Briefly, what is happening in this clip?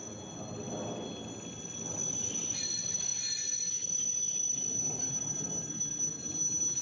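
ED4M suburban electric train running past, a steady rumble of wheels and motors.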